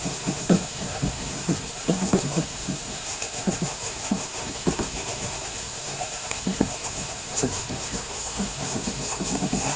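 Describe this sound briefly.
Drawing on paper: rapid, repeated back-and-forth strokes, as in shading, over a steady hiss.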